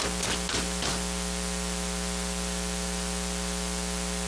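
Loose paper sheets rustling and being turned at a lectern, about five crisp strokes in the first second, then a steady electrical mains hum with hiss.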